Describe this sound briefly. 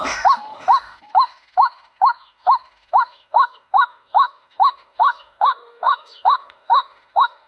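White-breasted waterhen calling.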